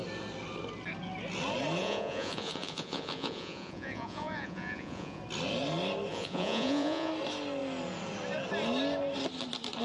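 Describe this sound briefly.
Dodge Charger SRT8's Hemi V8 held on a two-step launch limiter: a few separate revs.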